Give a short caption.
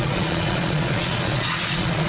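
JMD-15 mill/drill, retrofitted to CNC, slotting a cast-iron brake rotor with an end mill: a steady motor hum with a constant hiss of the cut over it.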